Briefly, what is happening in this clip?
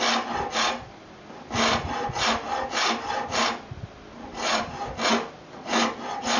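Nicholson No. 49 pattern maker's rasp worked back and forth across a hard, coarse wooden hammer handle.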